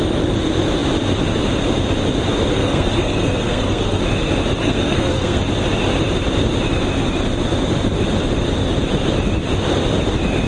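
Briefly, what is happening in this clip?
Small airplane's engine droning steadily in flight, mixed with heavy wind rush over the microphone.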